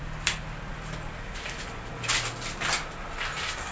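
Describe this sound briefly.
A few scattered light knocks and clicks over a low, steady background hum.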